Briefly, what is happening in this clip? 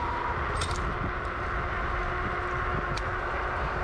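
Electric bike's hub motor whining while riding, its pitch sliding up and down with speed, over wind rumble on the microphone.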